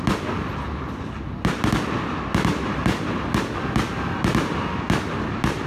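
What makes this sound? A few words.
fireworks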